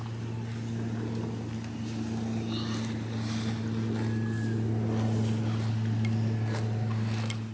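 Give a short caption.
A steady engine drone that grows slightly louder.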